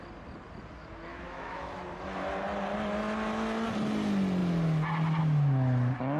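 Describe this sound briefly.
BMW E30 318iS's four-cylinder engine revving hard as the car slides through the course, with tyres squealing.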